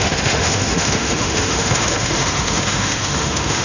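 Steady rush of a stream of pond water pouring from a pipe outlet and splashing, with air bubbling up through the clear column of a home-made upflow filter.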